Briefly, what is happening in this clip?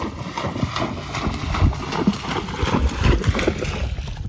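A horse's hooves splashing and thudding as it jumps into a shallow cross-country water complex and goes through the water, with irregular knocks and splashes.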